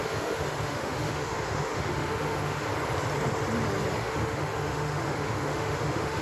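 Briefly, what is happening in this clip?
Newly struck water well gushing, a tall jet of water and air blasting out of the borehole with a steady rushing roar, and a steady engine hum underneath.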